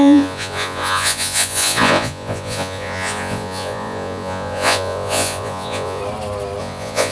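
Ripe bananas being handled, peeled and split by hand over a plastic bowl: a quick cluster of rustling, tearing strokes between about a half and two seconds in.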